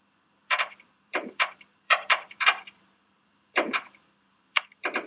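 Short, irregular clusters of sharp clicks or taps, two to four strikes in each group, over a faint steady hum.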